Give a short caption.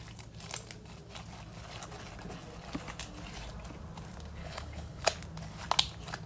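Homemade slime being mixed and squished by hand, giving irregular wet clicks and pops as air is pressed out.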